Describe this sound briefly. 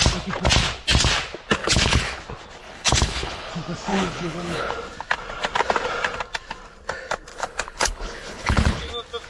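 Small-arms gunfire in a firefight.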